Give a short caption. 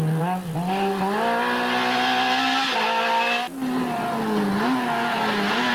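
Renault 11 Turbo rally car's engine at full throttle on a rally stage, its note climbing and dropping repeatedly through gear changes and throttle lifts.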